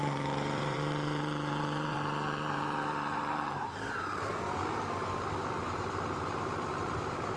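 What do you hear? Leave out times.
Pickup truck engines revving hard under load in a truck tug-of-war pull.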